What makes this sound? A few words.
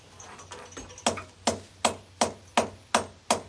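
hammer on anvil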